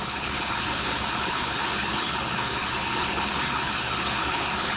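No. 2 tool and cutter grinder running, its grinding wheel grinding a small steel line boring bar turned in the workhead chuck: a steady noise of wheel on steel over the motors' hum. The grind is taking a few tenths of a thousandth off one end of the bearing surface to correct a taper.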